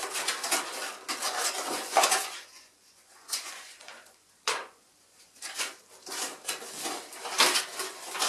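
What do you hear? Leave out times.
Rustling and crinkling of cardboard and plastic wrap as packaging is handled and a small cardboard box is opened, with light knocks of parts against the box.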